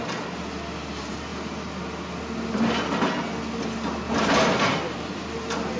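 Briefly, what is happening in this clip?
JCB excavator with a hydraulic breaker attachment demolishing concrete walls.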